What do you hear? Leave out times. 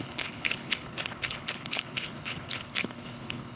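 Tapered roller bearing being hand-packed with grease, its large side scraped again and again through a palmful of grease in a gloved hand. The result is an irregular run of soft crackling, squishing clicks.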